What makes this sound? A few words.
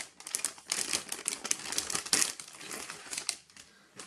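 plastic bag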